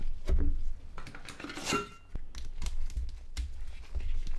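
Clicks, taps and light clinks of small plastic phone parts and metal tools being handled as a Nokia 6290 mobile phone is taken apart, with one short ringing clink a little under halfway.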